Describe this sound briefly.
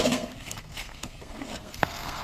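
Hot oil sizzling in a dark iron wok as pakoras deep-fry, with short scrapes and knocks of a steel slotted ladle against the pan as they are lifted out.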